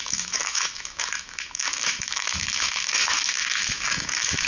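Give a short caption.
Foil wrapper of a Topps Sgorbions trading-card packet being torn open and crinkled by hand as the cards are pulled out.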